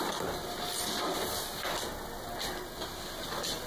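Cardboard parcel being slit and opened with a small cutter: a few short scratchy strokes of the blade along packing tape and cardboard, the strongest just after the start, with cardboard rustling between them.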